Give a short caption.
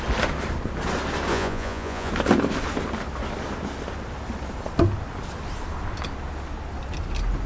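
Large canvas sunshade rustling and flapping as it is pulled down and bundled by hand, with a few knocks, over wind buffeting the microphone.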